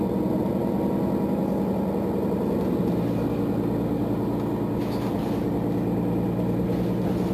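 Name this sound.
bus engine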